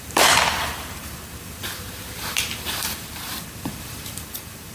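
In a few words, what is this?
baseball glove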